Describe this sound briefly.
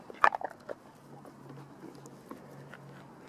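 Hens pecking at grain scattered on a lawn.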